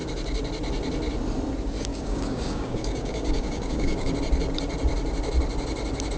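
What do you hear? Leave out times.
Caran d'Ache Luminance coloured pencil in moss green shading on paper: steady scratchy strokes in short runs.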